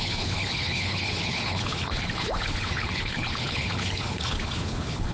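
Casting with a Shimano Conquest baitcasting reel: the spool whines with a wavering pitch for about two and a half seconds as the line pays out, then a few faint ticks follow. A steady low hum runs underneath.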